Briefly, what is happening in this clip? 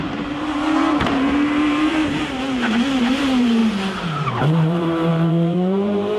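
Rally car engine at full racing volume.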